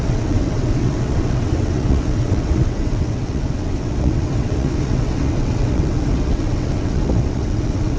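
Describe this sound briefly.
Steady engine drone and road noise heard from inside a bus cabin while it is driven.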